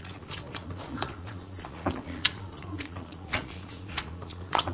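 Metal hand masher pressing through thick, soft mashed vegetable bhaji in a nonstick pan. It makes irregular wet squelches and light clicks as it taps the pan, over a steady low hum.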